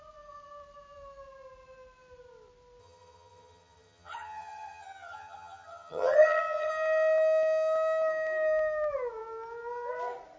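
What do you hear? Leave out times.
Jackals howling.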